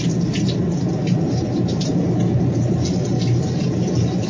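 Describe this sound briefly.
Heavy rain coming down in sheets: a steady, dense rush with many small drips and splatters ticking on top.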